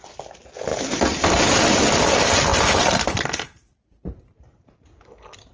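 A large pile of small plastic Thomas & Friends Minis toy engines dumped onto a wooden tabletop: a loud, dense clatter of many pieces landing and rattling against each other. It builds about half a second in, lasts nearly three seconds and stops, with one more single clack shortly after.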